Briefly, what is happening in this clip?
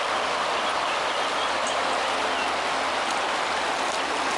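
River water running steadily over a shallow riffle, an even rushing hiss.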